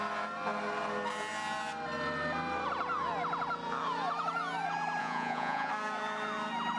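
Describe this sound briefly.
Several fire-engine sirens wailing at once as the trucks pass, their pitches sliding up and down over one another.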